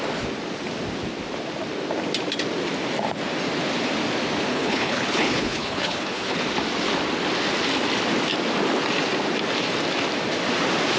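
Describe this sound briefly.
Surf breaking and washing against the granite blocks of a rock groin: a steady rush of churning water that swells and eases as the waves come in.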